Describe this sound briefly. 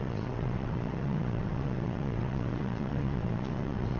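Steady low hum inside a stationary Series 500 Shinkansen car standing at a platform, from the train's onboard equipment, with a slow pulsing in the lowest notes.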